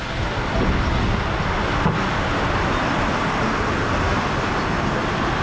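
Steady rushing noise on an action camera's microphone: wind and handling as the camera is carried against clothing. A brief squeak comes near the end.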